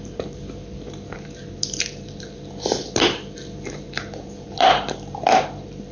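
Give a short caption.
Close-up mouth sounds of a person biting and chewing a piece of edible Chuy clay coated in wet clay paste: scattered, irregular wet smacks and clicks.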